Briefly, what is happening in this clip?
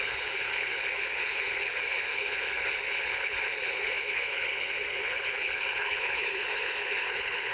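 Ranger RCI-2970N2 ten-meter transceiver's receiver giving a loud, steady static hiss through its speaker on channel 34, with the squelch open.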